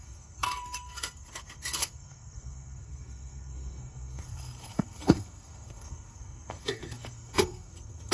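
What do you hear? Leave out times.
Scattered metal clinks and knocks as a chrome exhaust muffler and its baffle are handled and slid onto the motorcycle's header pipe.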